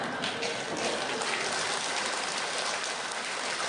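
A congregation laughing and clapping together in response to a joke, a dense patter of many hands with laughter mixed in.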